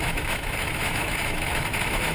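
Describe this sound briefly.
Steady wind and road noise from riding a Honda Gold Wing motorcycle with a trailer at cruising speed, picked up by a camera on the trailer. One sharp click comes late on.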